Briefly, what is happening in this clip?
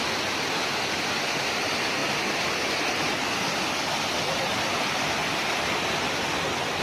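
Fast stream water rushing and splashing over rocks.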